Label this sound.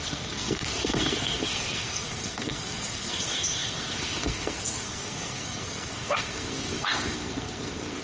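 dog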